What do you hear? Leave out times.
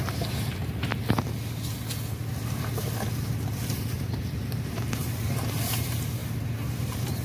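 Steady low wind rumble on the microphone, with scattered short clicks and crackles over it.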